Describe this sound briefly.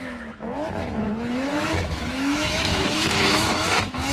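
Turbocharged BMW E36 with an M50 inline-six, drifting: the engine revs rise and fall again and again over tyres squealing and skidding in repeated bursts.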